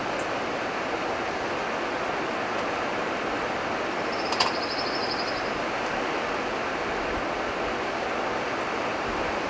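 River water running steadily over a shallow riffle. About four and a half seconds in there is one sharp click, followed by a brief high rattling trill.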